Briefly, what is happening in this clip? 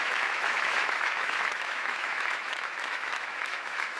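Large audience applauding.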